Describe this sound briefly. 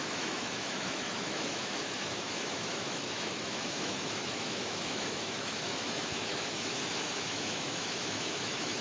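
Waterfall falling into a rock pool: a steady, even rush of water.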